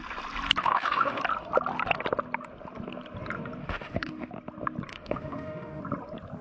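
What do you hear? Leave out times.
Underwater sound picked up by a camera in a waterproof housing during a freedive.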